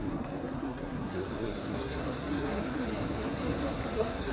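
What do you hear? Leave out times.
Goods truck driving on a motorway, heard from inside the cab: steady engine and road noise with a few sharp knocks from the cab.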